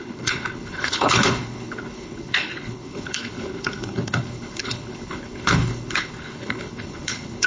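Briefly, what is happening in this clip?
Metal screwdriver tip prying and picking at thermal glue inside a smart plug's plastic housing: irregular small clicks and taps.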